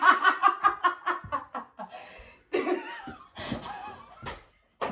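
A woman laughing hard in a quick run of bursts for about two seconds, trailing off into quieter, broken laughs, with a short sharp knock near the end.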